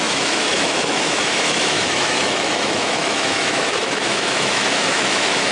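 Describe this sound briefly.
Ducati Hypermotard 939's 937 cc L-twin engine, breathing through an Akrapovic exhaust, running under way with wind noise.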